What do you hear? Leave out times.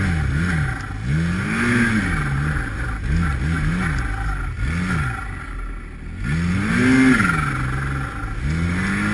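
240-horsepower Arctic Cat snowmobile engine revving in a series of short throttle bursts.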